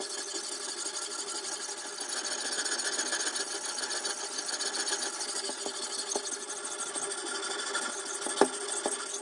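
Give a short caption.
Sharpening stone on a toohr guided-angle knife sharpener, stroked back and forth along a chef's knife edge: a continuous scraping of stone on steel that swells and eases with the strokes.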